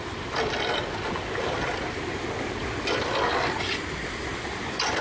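Shallow storm-surge floodwater sloshing and splashing as it is pushed with a long-handled squeegee, with three louder splashes: about half a second in, around three seconds in, and near the end.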